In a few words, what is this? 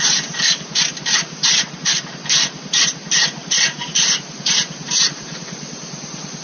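ratchet wrench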